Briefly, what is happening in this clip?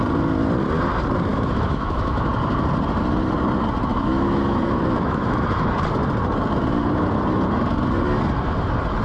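KTM 300 two-stroke dirt bike engine being ridden, its pitch rising and falling repeatedly as the throttle is opened and rolled off.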